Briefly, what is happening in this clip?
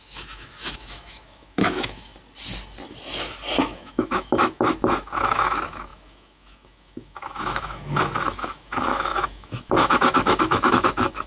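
Pencil scratching on paper in short strokes with pauses.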